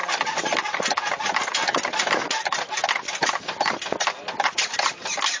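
Clip-clop of two horses' hooves on asphalt as they pull a buggy: a quick, irregular stream of hoof strikes.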